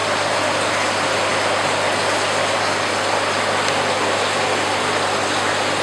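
Steady rushing of aquarium water stirred by an air stone bubbling in the tank, with a faint low hum underneath.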